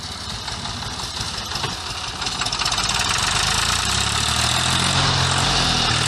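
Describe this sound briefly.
Ursus C-330 tractor's two-cylinder diesel engine running.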